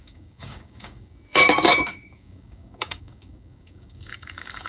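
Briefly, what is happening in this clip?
Kitchen handling sounds.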